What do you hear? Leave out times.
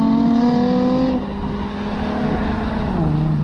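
Vehicle engine launching off the line and accelerating hard.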